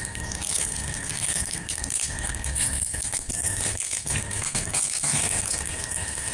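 Clear plastic packaging crinkling and tearing as it is pulled open by hand, in a quick run of irregular crackles.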